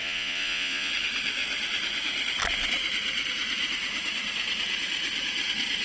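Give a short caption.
Underwater sound through a camera housing on a fluke rig dragged along the bottom: a steady watery hiss with a boat motor's drone that slowly wavers in pitch. A few sharp knocks break through.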